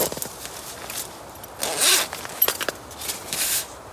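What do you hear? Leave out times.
Sleeping bag zipper pulled open in several strokes, among soft rustling of the bag's fabric.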